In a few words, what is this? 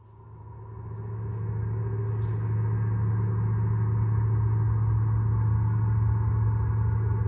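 drone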